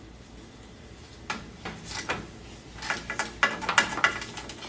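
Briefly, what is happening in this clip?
Metal clinks and knocks as the rear end of a Ford E350's drive shaft is handled into place at the rear axle flange.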